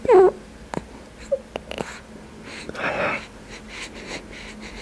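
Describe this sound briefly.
Newborn baby's wheezy breaths and snuffles close to the microphone.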